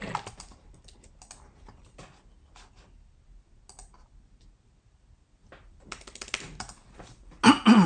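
Computer keyboard keys clicking in scattered bursts, with a lull about three and a half to five and a half seconds in. Near the end, the loudest moment, comes a short low vocal sound falling in pitch.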